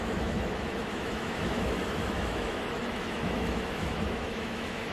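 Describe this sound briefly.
Subway train passing along a station platform at speed, a steady loud rumble of the train running on the rails.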